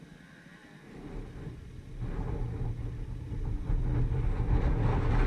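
Off-road vehicle engine running with a low rumble that grows steadily louder from about half a second in.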